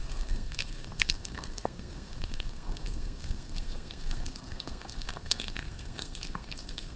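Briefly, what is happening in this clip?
A white Pomeranian chewing a carob-coated dog treat, with many quick, irregular clicks and smacks of its mouth.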